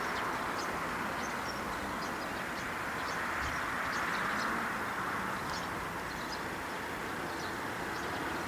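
Small birds chirping here and there over a steady rushing background noise that swells a little midway and again near the end.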